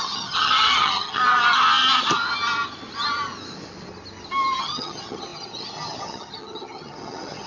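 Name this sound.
goose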